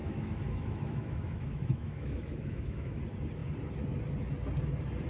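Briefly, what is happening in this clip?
A Honda WR-V driving, heard from inside the cabin: a steady low engine hum with tyre and wind noise.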